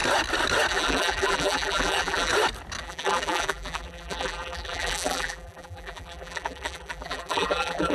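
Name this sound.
bow saw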